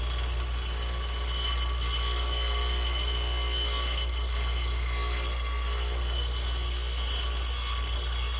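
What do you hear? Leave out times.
Mini electric die grinder (rotary tool) running with a small abrasive grinding stone, grinding down the heads of thick iron nails: a steady high-speed whine with a rasping grind.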